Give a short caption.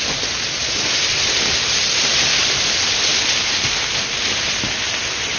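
Leafy cut oleander branches dragged over dry grass: a steady, dense rustling hiss.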